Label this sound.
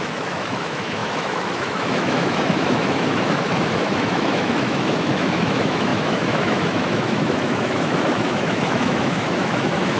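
stream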